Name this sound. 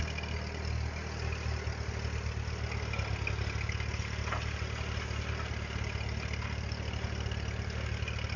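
tractor engine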